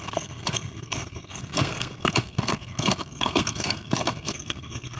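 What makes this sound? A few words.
clicks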